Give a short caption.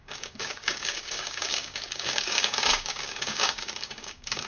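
A crinkly plastic snack bag of cheese puffs being pulled and torn open by hand close to the microphone.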